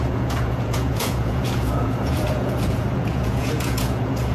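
Plastic CD cases being handled: scattered light clicks and taps over a steady low hum.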